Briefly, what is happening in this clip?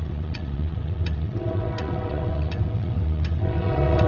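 Multi-chime horn of a Union Pacific AC44CW freight locomotive sounding for a grade crossing.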